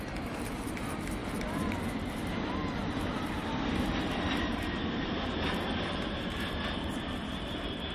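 Jet roar of the Boeing 747 Shuttle Carrier Aircraft with Space Shuttle Endeavour mounted on its back, flying past overhead. The steady rumble swells to its loudest about three and a half seconds in, then slowly fades.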